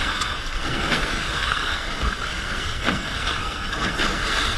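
Water rushing and splashing along a Hobie 16 catamaran's hull as it sails through chop: a steady hiss with a few brief splashes.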